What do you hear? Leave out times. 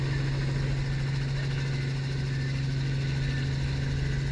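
Helicopter engine and rotor drone heard inside the cabin, a steady low hum, broken by rifle shots.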